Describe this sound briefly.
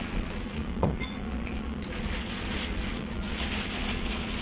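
Thin plastic bags crinkling and rustling as they are handled.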